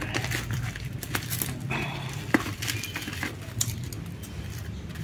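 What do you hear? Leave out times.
Scissors cutting into the bubble-wrap and tape around a cardboard box.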